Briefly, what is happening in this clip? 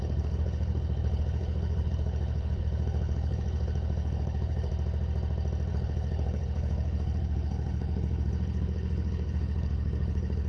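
Kawasaki FR691V air-cooled V-twin engine on a zero-turn mower running steadily, warming up right after an oil change so the fresh oil circulates and fills the new filter.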